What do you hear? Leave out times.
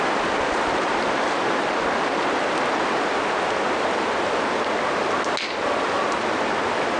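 Steady rush of flowing river water.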